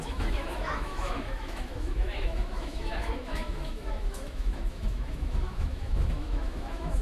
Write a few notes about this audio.
inside one of the temple buildings, steps of the barefeet visitors, international city scapes and topographic field recordings